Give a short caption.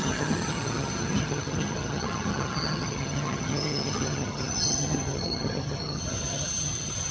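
Passenger train arriving at a platform, its coaches rolling past with a low rumble and a steady high-pitched metallic squeal from the running gear.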